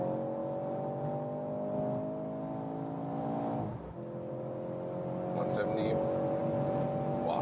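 Mercedes-AMG C43's turbocharged four-cylinder engine at full acceleration, heard inside the cabin. Its note climbs steadily, drops once about four seconds in at a gear change, then climbs again.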